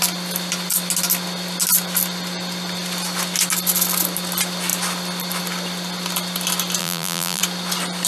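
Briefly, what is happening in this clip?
Hand ratchet clicking as bolts are tightened.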